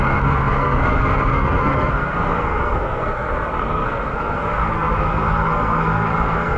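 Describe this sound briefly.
Yamaha XSR 900's three-cylinder engine running steadily under way, with wind and road noise.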